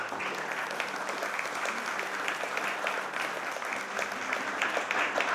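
A small group of people applauding, dense steady hand-clapping.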